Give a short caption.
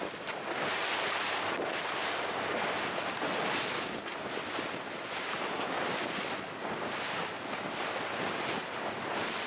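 Wind buffeting the microphone over the rush of water and spray as a two-person sailing dinghy planes through choppy waves, with a few sharp slaps and splashes as the hull hits the chop.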